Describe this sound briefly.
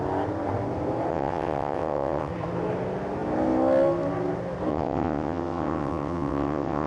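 Rally car engines at full throttle, climbing in pitch again and again through quick gear changes.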